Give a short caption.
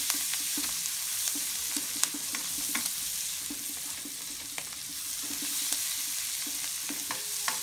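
Sliced shallots, garlic and red chillies sizzling in oil and margarine in a stone-coated wok, stirred with a plastic spatula. It scrapes and clicks against the pan at irregular moments over a steady hiss.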